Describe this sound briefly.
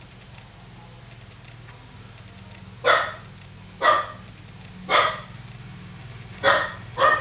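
A dog barking.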